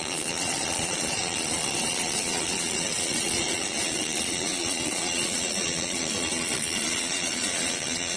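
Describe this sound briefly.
Jet aircraft turbine running steadily on the apron: a continuous rush with a thin, steady high whine.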